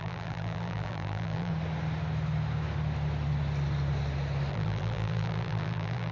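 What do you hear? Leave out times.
Busy road traffic.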